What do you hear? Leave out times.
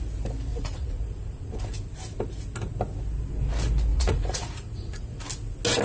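Wires and a small relay module being handled on a desk: scattered light clicks and rustles.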